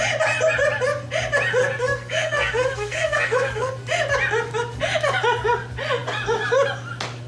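A woman laughing hard and without a break, in quick repeated bursts of laughter.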